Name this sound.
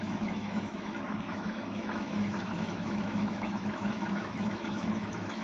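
washing machine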